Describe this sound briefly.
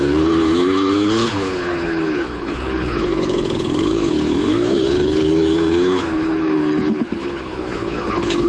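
Yamaha DT 180's two-stroke single-cylinder engine revving up and down while the dirt bike is ridden, heard from the rider's seat, its pitch rising and falling over and over with the throttle.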